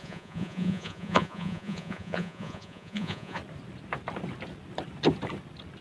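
Handline being pulled in hand over hand and handled in a small boat: light, irregular clicks and taps of line and hands, with a faint low hum that comes and goes, stronger in the first half.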